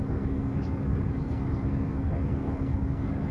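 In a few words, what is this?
ambience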